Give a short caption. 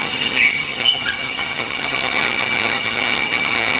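REMU screening bucket on a wheel loader running, clattering and rattling as wood chips sift through it and pour out, with a steady high whine and scattered sharp clicks.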